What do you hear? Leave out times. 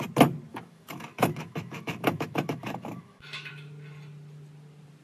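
Small metal hardware and tools clinking and jangling as they are handled. The sounds come in several bursts of rattling with sharp clicks between them.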